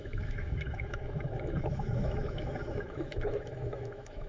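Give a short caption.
Scuba diver breathing through a regulator underwater, heard on the camera's housing.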